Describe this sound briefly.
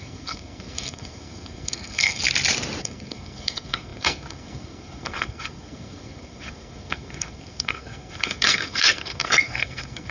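Scattered clicks, taps and rustles of hands handling small plastic cases and toys.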